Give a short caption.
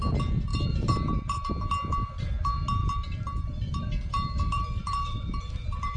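Cattle bells clanking again and again with a ringing metallic tone, over a steady low rumble.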